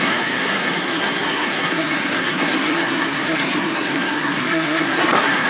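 Trifo Max robot vacuum running with a steady hum as it drives itself back to its charging dock. About five seconds in, the hum stops with a click as it docks.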